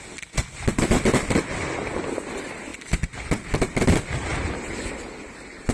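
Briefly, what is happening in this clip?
Aerial firework shells bursting in a fast sequence.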